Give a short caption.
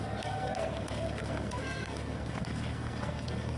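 Runners' footsteps patter on asphalt while people call out at intervals.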